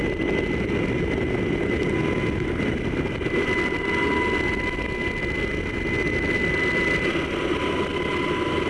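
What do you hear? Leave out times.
Military helicopter hovering, heard from the open cabin door: loud, steady rotor and turbine noise with a constant high whine over a deep rumble.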